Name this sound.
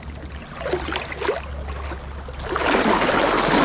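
river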